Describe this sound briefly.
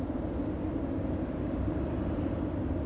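Steady outdoor road-traffic noise: a low rumble with a constant engine hum, fading in after a moment of silence.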